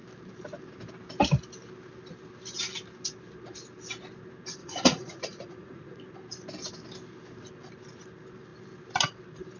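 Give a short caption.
Rustling and handling noise with about five sharp taps or knocks spaced through, over a steady low hum, as picked up by a home security camera's microphone while a hand strokes a cat on bedding.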